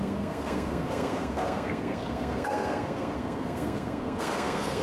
Porto, Mercado do Bolhão - short soundwalk around the stalls
a couple of man talking over coffee and sounds of crates being thrown n a near by corridor, old refrigerating unit churning out on the wall, vendors talking to each other and to customers, at the end walking by a small bistro/cafe, filled with locals, talking about something feverishly.